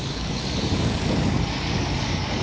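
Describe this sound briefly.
Heavy diesel dump-truck engines running.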